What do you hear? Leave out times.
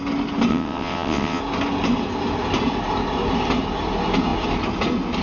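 Class 60 diesel locomotive moving through a rail yard.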